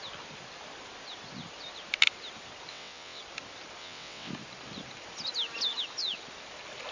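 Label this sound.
elephant splashing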